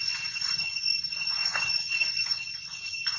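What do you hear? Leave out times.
A steady, unchanging high-pitched ringing drone of insects, with faint scuffing and rustling of monkeys scrambling through dry leaves.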